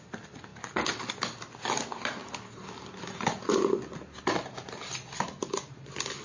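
Clear plastic packet of a Camlin brush pen set crinkling and rustling as the pens are pulled out of it, with sharp plastic clicks as the pens knock together and are set down on paper; the loudest crinkle comes about three and a half seconds in.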